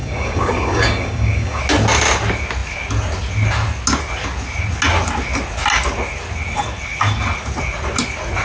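Scattered sharp clicks and light taps of hand tools on an amplifier circuit board and its aluminium heatsink while an output transistor is being desoldered, over a low steady hum.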